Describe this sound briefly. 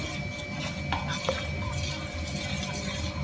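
Metal spoon stirring thick ragi malt with milk in a metal pot.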